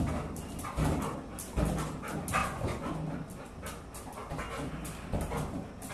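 Labrador puppy panting as it jumps at a balloon, with irregular light knocks and thumps throughout as it moves and leaps on the tiled floor.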